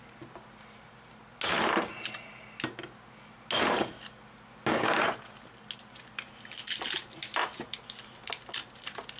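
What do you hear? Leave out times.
Hammer blows on a microwave oven transformer held in a bench vise, driving its copper winding out of the steel core.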